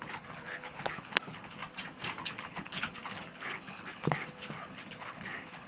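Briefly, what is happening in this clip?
Two Shetland sheepdogs trotting on a running treadmill: dog panting and the quick patter of paws on the belt over a steady hum from the treadmill.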